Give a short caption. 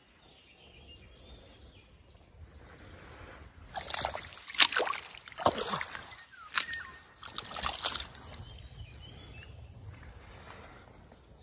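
Outdoor wetland ambience with a low wind rumble and a few faint bird chirps.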